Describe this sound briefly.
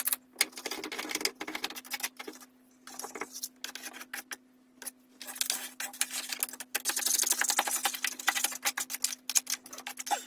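Wallpaper being scraped off a plaster wall with a hand scraper.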